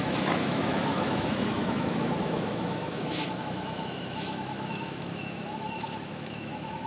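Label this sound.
vehicle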